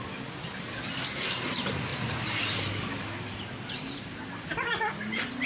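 Birds chirping, a cluster of short high calls between about one and three seconds in and a few more near the end, over steady outdoor background noise.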